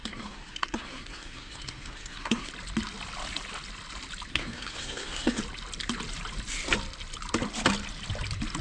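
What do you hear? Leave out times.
Water trickling steadily, with many small splashes and drips scattered through it.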